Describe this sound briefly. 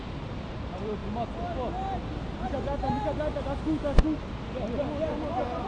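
Shouts and calls from around a football pitch during open play, with two sharp thuds of a football being kicked.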